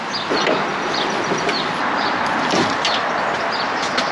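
Three sharp plastic clicks and knocks as a silicone coolant hose is pressed into retaining clips and parts are handled in a car's engine bay, over a steady background hiss.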